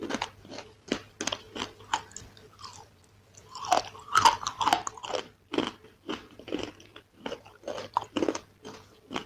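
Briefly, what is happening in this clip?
Close-miked crunching and chewing of crumbly food: rapid crisp crackles and bites in clusters.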